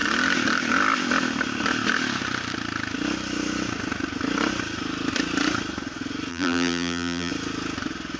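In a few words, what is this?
ATV engine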